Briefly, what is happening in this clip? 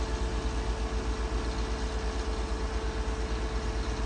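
Heavy diesel engine idling steadily, with an even low throb and a constant hum.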